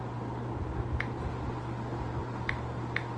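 Four faint, short, sharp clicks at uneven intervals, the last two close together near the end, over a steady low electrical hum and room hiss.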